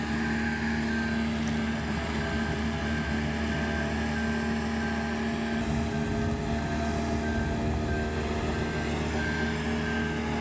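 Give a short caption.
Marine Travelift boat hoist's engine running as the lift drives along, with its travel alarm giving a steady, evenly repeated beep.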